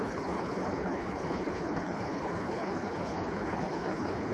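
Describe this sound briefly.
Water pouring over a low weir: a steady, loud rush.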